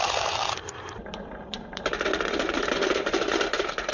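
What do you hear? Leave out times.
Glass marbles rolling and clattering down a wooden slope into a plastic toy garbage truck.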